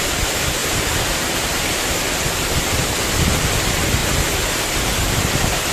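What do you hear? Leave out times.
Tall waterfall pouring down a rock face into a pool, a steady, unbroken rush of falling water heard close to its foot.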